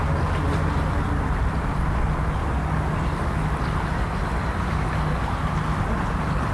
Pont routier de Cressin-Rochefort, Cressin-Rochefort, France - Sous le pont.
Via Rhôna sous le pont de Cressin_Rochefort . insectes, cyclistes passant sur les barrières canadiennes, passage d'un hors-bord .